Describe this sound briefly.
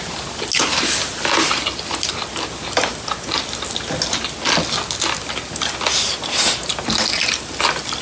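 Close-up eating sounds: people chewing and biting food, with many small irregular crunches, clicks and mouth smacks.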